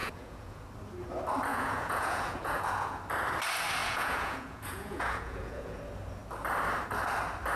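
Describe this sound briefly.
Table tennis rally: a celluloid ball clicking back and forth off the rackets and the table in quick irregular strokes, with voices talking in the background.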